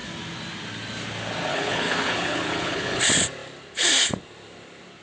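Two short, loud hissing blasts of air about a second apart, over a vehicle engine running and revving a little in the background.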